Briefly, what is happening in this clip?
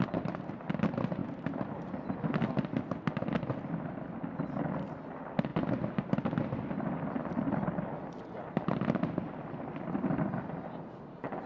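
Fireworks fired from the sides of a skyscraper: a dense, unbroken run of overlapping bangs and crackling.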